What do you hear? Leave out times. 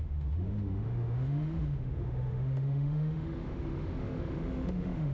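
Vaz 2105's four-cylinder engine under hard driving, its pitch climbing under acceleration and dropping back again and again as it shifts gears and lifts off, over steady tyre and road noise.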